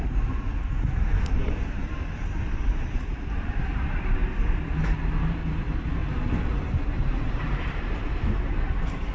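Steady hubbub of a busy railway station concourse: a low rumble with indistinct voices in the background and a couple of brief clicks.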